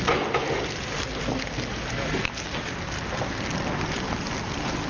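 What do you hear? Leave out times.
Hotteok frying in oil on a flat griddle: a steady sizzle, with a few scattered clicks.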